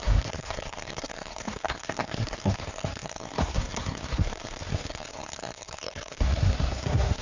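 Computer keyboard typing: scattered key clicks and taps over a low rumble, with a denser run of sound near the end.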